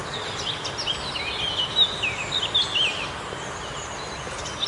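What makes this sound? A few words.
birds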